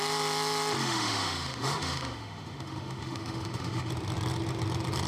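Pulling pickup's engine at full throttle hauling a weight-transfer sled. About a second in, the throttle is let off and the revs fall sharply, and the engine then runs on at a low, steady speed as the pull ends.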